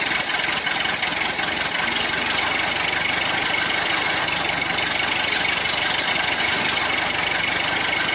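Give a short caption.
Old car engine running with a rough, rapid clatter.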